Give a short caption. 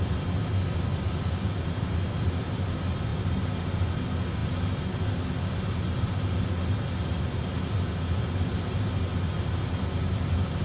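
Steady cockpit background noise of an Airbus A320 flight simulator: an even low rumble with a hiss over it, the simulated sound of the airliner's engines and airflow while it descends on autopilot.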